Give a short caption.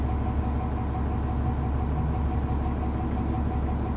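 Diesel bus engine, a Cummins ISC in a 2001 New Flyer D30LF, idling steadily, heard from inside the passenger cabin with a strong low hum.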